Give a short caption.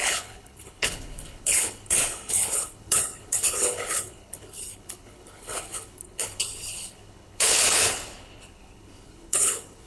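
A spatula scraping and stirring a thick tomato and curd masala around a non-stick kadai in quick, uneven strokes. The stirring is kept up without a break so the curd does not split.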